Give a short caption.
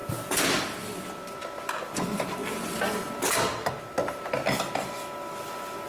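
HIGHTEX 7273PLK automatic pattern sewing machine standing between cycles with a steady hum and whine, broken by sharp hisses of air and clicks from its pneumatic clamp.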